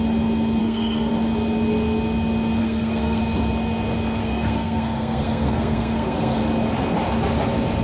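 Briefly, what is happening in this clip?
Cabin noise inside a moving SMRT C151 metro train.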